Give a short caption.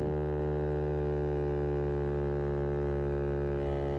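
Maddog 50cc GY6 (139QMB) scooter engine, with a 90cc big-bore kit and the blue aftermarket racing CDI, accelerating hard from a standstill.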